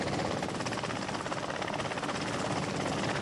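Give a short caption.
Bailey Moyes Dragonfly ultralight tug's engine running steadily with a fast, even firing rhythm.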